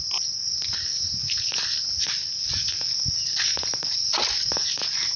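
Footsteps crunching over rubble-strewn ground as a person walks, sounding as irregular sharp clicks with a louder one about four and a half seconds in. A steady high-pitched insect chirring runs underneath.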